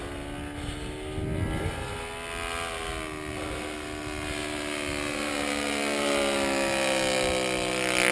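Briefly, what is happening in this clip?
YS-120 glow engine with a straight pipe, turning a 16x6 propeller on a radio-control aerobatic plane in flight.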